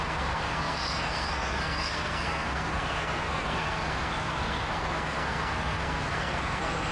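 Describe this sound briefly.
St. Croix River water flowing: a steady rushing hiss, with a steady low hum underneath and faint high chirps here and there.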